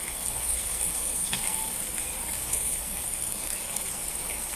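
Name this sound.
sizzling meat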